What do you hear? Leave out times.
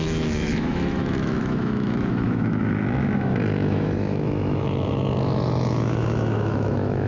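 Yamaha R15 V3's single-cylinder engine heard from on board, revving up and dropping back over and over as the bike accelerates and slows through the course.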